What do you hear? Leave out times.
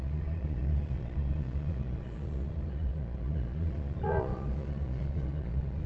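Double-stack container freight train rolling past.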